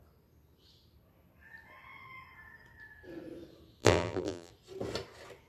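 A rooster crows faintly in the background, one call of about a second and a half. About three and a half seconds in, a glass bowl knocks sharply against a steel plate, followed by a few lighter clinks as curry is poured out of it onto rice.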